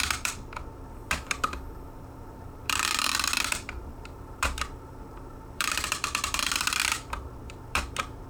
Sound effects > Other mechanisms, engines, machines
MECHMisc-Blue Snowball Microphone Desk Call, Phone Holder, Ratchet, Button Clicks, Also Comedic Nicholas Judy TDC
A desk call phone holder ratcheting and button clicking. Also used for a comedic effect.
foley, ratchet, Blue-brand, comedic, desk-call, Blue-Snowball, click, button, phone-holder